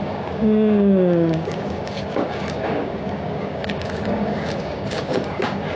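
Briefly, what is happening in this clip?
A kitchen knife slices through a fried ngohiong pork roll in bean-curd skin, and the blade taps the plastic cutting board in a few sharp clicks.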